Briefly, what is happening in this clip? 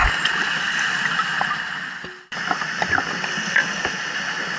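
Underwater ambience through a camera housing.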